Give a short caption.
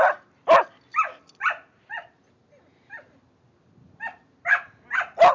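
A dog barking in short, high-pitched barks.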